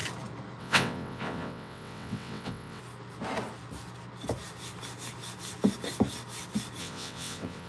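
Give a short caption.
Chapati-making kitchen sounds: metal tongs clinking against an iron tawa as a roti is turned and moved, and a wooden rolling pin knocking and rolling on a stone board, over a faint steady low hum.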